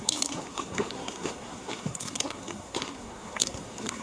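Close-miked chewing of raw shrimp coated in fish roe and spicy seafood sauce: a steady run of short wet clicks and crunches.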